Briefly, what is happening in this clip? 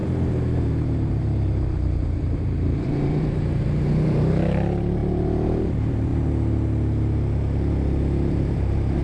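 KTM motorcycle engine heard on board through a helmet microphone while riding, with wind rush.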